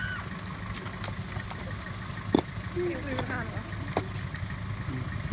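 A small truck's engine idling steadily, with one sharp knock about two and a half seconds in.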